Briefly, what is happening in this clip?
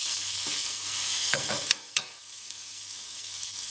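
Beef tenderloin sizzling in butter and thyme in a hot frying pan.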